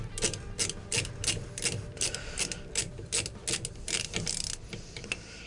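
Ratchet wrench clicking in quick repeated strokes, about three a second, as it backs out the bolt holding the blower wheel on the dryer's blower motor. The clicking thins out near the end.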